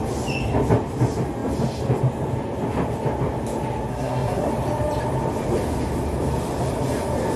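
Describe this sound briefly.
Interior of a moving Kawasaki C151 metro train car: a steady low rumble of wheels on rail with running-gear noise.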